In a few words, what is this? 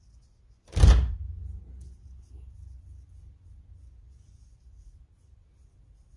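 thump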